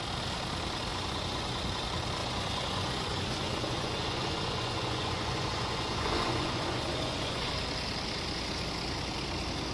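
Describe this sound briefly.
Scania R490 truck's 13-litre inline six-cylinder diesel idling steadily.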